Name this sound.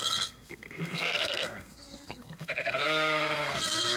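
sheep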